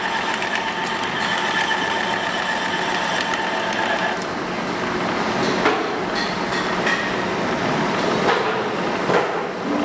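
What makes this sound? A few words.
boring machine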